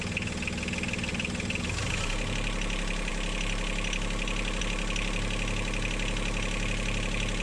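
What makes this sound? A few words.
diesel engine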